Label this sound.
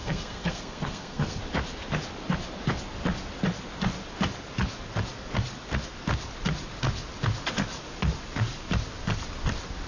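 footsteps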